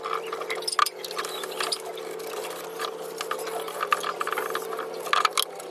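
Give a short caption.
Sandpaper rubbed by hand over pallet-wood boards: irregular scratchy rasping strokes during final sanding with 240-grit paper. A steady hum runs underneath.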